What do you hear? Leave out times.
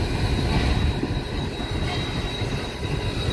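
Saddle-tank steam locomotive working past at close range, wheels rolling and knocking over the rail joints, with a thin steady high tone running through.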